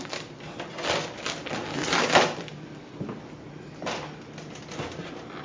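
Clear plastic protective film rustling and crinkling as it is handled and pulled off a hard plastic RC truck body, in several short bursts, the loudest about two seconds in.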